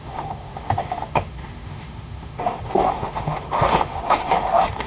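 Rummaging through packed items in a box: soft rustling and scattered light clicks and taps, busier from about two and a half seconds in.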